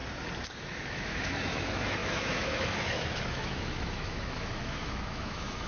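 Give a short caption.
Road traffic passing close by: steady engine and tyre noise.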